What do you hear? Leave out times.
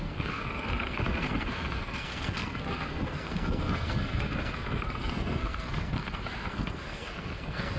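Specialized Enduro mountain bike riding down a dirt trail: tyres on the dirt, with frequent sharp rattles and knocks from the bike over bumps, and wind noise on the microphone.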